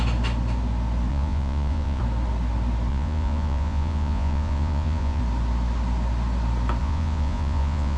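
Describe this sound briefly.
Steady machine hum with a low drone and a faint higher whine running under it, unchanging throughout. A few faint light clicks as small pliers and spinner wire are handled.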